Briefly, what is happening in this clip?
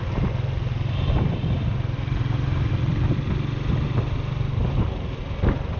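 AKT NKD 125 motorcycle's single-cylinder four-stroke engine running steadily while riding, under tyre and road noise on wet pavement.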